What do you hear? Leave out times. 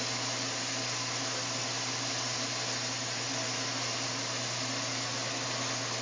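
Vacuum cleaner running steadily, a loud even whooshing over a constant low motor hum.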